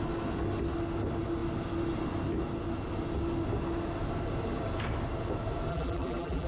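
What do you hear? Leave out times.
Steady mechanical running noise, a continuous rush with a held hum, with a few light clicks.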